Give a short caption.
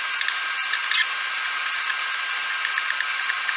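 Irregular light clicks and taps, sparse and uneven, over a steady hiss.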